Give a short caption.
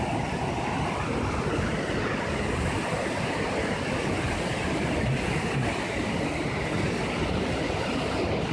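Steady rush of a waterfall cascading over rock, with a few brief low thumps.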